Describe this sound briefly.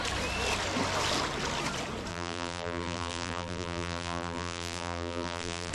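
Beach ambience: surf washing onto the shore in gentle swells, with indistinct voices of people on the beach.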